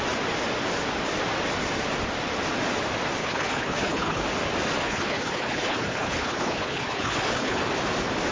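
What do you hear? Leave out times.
Sea surf and wind: a steady, even rush of noise with no engine or other distinct sound standing out.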